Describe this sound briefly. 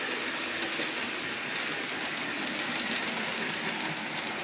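4mm-scale (OO gauge) model trains running on the layout's track: a steady rattle of small motors and wheels with rapid clicking over the rail joints.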